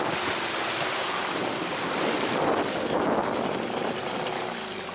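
Steady rush and splash of sea water around a small inflatable boat, with wind.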